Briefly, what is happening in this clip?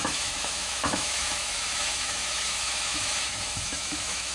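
Broccoli, carrot and corn sizzling in butter in a nonstick pot while a silicone spatula stirs them.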